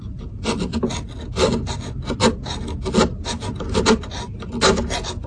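Double-cut hand file rasping on the cast iron of a bench plane, in short strokes about twice a second starting about half a second in, taking the metal down to a scribed line about 30 thousandths deep.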